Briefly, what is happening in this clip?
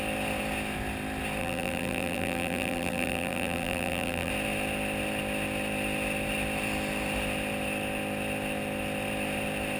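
Motorcycle engine running at a steady cruising speed, its note creeping slowly higher, with wind rumble on the microphone.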